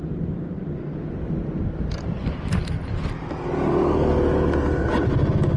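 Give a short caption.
Motorbike engine running in street traffic.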